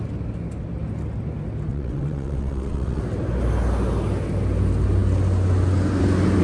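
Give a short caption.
Road traffic passing on a city street, a steady rumble of engines and tyres.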